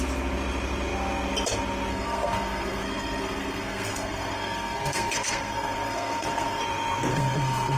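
A steady low hum with a few sharp clicks and taps from handling the wok, utensils and seasoning beside the stove: one loud click about one and a half seconds in, and a quick cluster of clicks a little past halfway.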